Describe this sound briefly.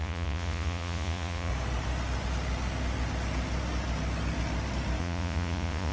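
New Holland Dabung 85 tractor's 85 hp four-cylinder diesel running steadily under load, driving a wheat straw chopper through its PTO shaft. The chopper adds a steady rushing noise over the engine.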